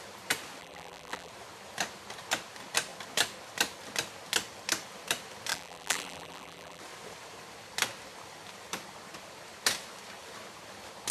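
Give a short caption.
Machete blade chopping into a freshly cut green branch.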